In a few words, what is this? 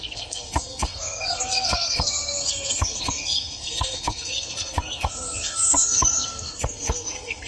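birds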